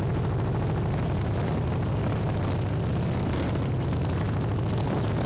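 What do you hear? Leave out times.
Motorcycle engine running loud and steady at an even pitch, close to the microphone.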